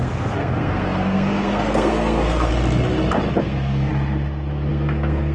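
A motor vehicle's engine running close by, a steady low hum whose pitch shifts about three and a half seconds in, with a swell of road noise around one and a half seconds in.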